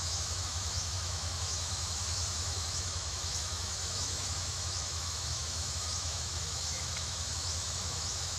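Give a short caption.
Outdoor background.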